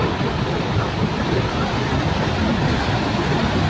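Ocean surf breaking and washing in a steady rush, with wind rumbling on the microphone.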